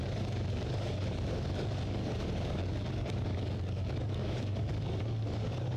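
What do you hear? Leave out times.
Polaris side-by-side UTV engine running steadily under load while driving along a dirt trail.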